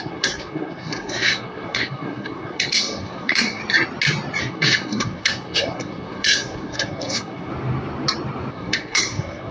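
Small metal tools, a tester screwdriver and pliers, clicking and scraping against the screws and metal plate of a switch board as it is probed for leakage current. About twenty irregular short clicks and scrapes, with no steady sound underneath.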